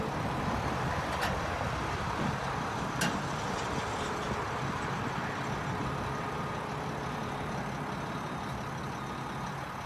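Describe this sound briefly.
Heavy diesel truck engine idling.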